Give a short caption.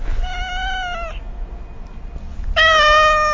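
Cat meowing.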